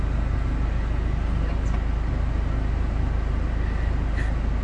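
Steady low rumble of a van's cabin with the vehicle running, a constant deep hum under a faint even hiss.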